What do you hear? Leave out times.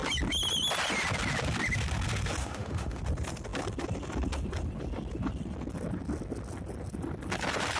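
Car driving along a road, with steady engine and road rumble.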